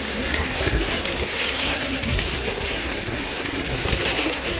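Steady rushing noise of riding a bicycle along a rain-soaked street: tyres hissing on the wet road, with wind buffeting the microphone as a fluctuating low rumble.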